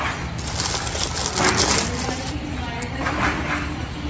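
Water splashing and churning as a large alligator thrashes and turns away at the surface, loudest for about two seconds starting half a second in, over a steady low rumble and faint voices.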